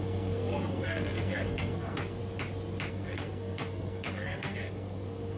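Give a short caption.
Steady low hum of a parked city bus's running machinery, heard from inside the cabin.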